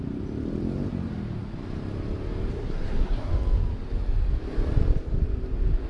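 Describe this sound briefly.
Jeepney engine and road noise heard from aboard the moving vehicle: a steady low rumble.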